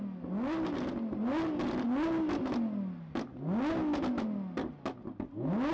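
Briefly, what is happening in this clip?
Audi R8's V10 idling.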